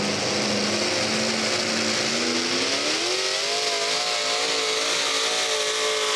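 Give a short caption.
Multi-V8 modified pulling tractor's engines at full throttle under load on the sled.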